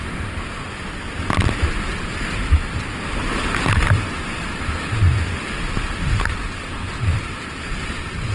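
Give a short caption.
Rushing whitewater of a big rapid in high flood, heard from a kayak running it: a steady rush of breaking waves.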